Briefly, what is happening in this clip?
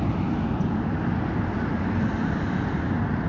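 Steady low rumbling background noise with no distinct event.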